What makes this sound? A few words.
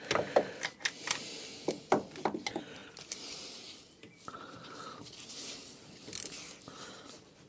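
socket wrench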